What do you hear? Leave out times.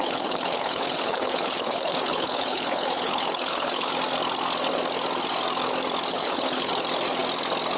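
Inboard diesel engine of a wooden abra water taxi running steadily under way, with water rushing along the hull.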